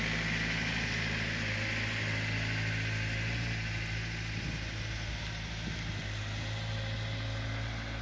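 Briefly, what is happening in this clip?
Takeuchi TB240 mini excavator's diesel engine running steadily at idle.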